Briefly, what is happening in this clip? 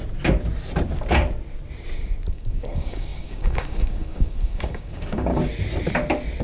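Thick cotton towels being pushed by hand into an empty dryer drum: fabric rustling.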